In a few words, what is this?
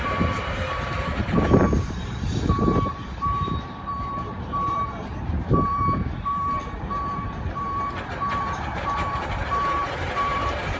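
backup alarm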